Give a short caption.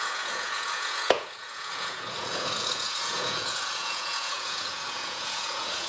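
Plastic toys rolling and rattling on a wooden floor: a steady rattling rub, with a few sharp clicks along the way.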